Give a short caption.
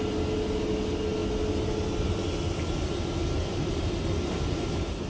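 Steady cabin noise of a Boeing 787-9 airliner in flight: a low rumble with a faint even hum.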